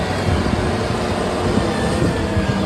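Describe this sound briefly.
Diesel engine of a Caterpillar 990 wheel loader working, its pitch rising and falling as it revs to lift and dump the loaded bucket.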